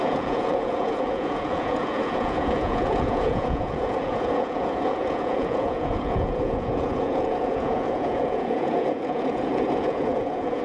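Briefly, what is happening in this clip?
Coal-fired 7.25-inch gauge miniature steam locomotive running along its track: a steady, continuous running noise of the engine and its wheels on the rails.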